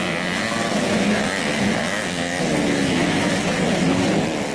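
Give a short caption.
Modified four-stroke 125 cc underbone motorcycles racing on a dirt track, the engines revving up and dropping back again and again as the riders work the throttle and gears.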